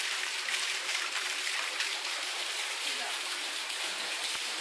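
Steady rush of heavy rain, with rainwater runoff gushing and splashing.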